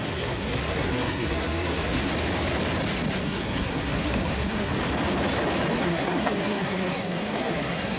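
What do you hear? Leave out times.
Freight train cars rolling past, a loud, steady rumble of steel wheels on the rails.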